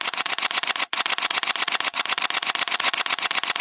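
Rapid, evenly spaced clicking, about a dozen clicks a second, with a brief break just after a second in.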